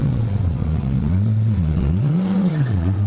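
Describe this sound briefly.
A Porsche 911 race car's engine running at a steady pitch in the pit box.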